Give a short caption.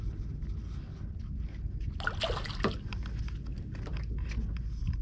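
Water splashing and sloshing as a hooked fish thrashes at the surface close to the raft.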